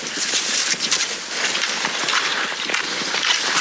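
Classic cross-country skis sliding and scraping in groomed snow tracks, with ski poles planted in the snow, making a repeated, uneven swishing and crunching.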